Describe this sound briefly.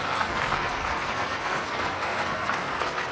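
Audience applauding.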